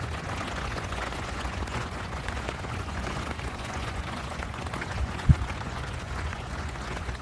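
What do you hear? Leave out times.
Steady heavy rain falling on a wet street, an even hiss of drops.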